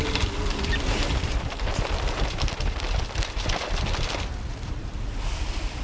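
Strong wind rushing over the microphone while a heavy-weather jib flogs as it is hoisted, with rapid irregular cracks of loose sailcloth. About four seconds in, the cracking dies away as the sail fills, leaving a steady wind rush.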